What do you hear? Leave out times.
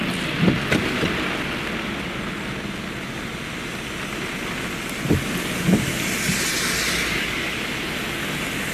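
Heavy rain falling steadily, with car tyres hissing through water on a flooded road as vehicles pass.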